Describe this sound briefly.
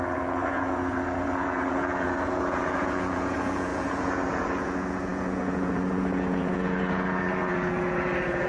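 Police helicopter flying overhead.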